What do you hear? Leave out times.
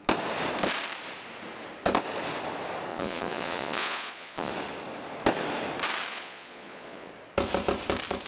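A 500g multi-shot fireworks cake firing shot after shot in quick, irregular succession, its colour-tipped comets and breaks crackling.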